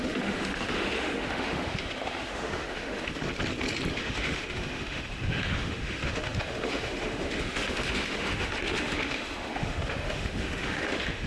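Mountain bike riding down a dirt trail heard from an action camera: wind rushing over the microphone with a steady rumble of tyres on dirt, and frequent clicks and knocks of the bike rattling over bumps.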